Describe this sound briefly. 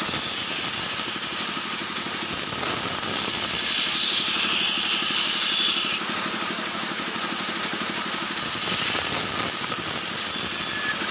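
Band saw motor and blade running steadily, a continuous machine hum with a steady high whine, while wooden blocks are fed across its table.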